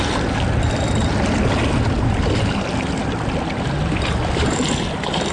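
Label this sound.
wind and waves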